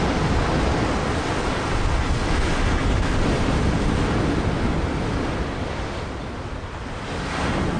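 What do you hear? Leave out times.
Stormy sea waves breaking and washing ashore, with wind.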